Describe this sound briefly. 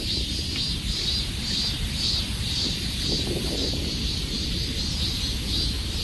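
A steady chorus of insects chirping in an even, high-pitched pulsing rhythm, over a low, steady background noise.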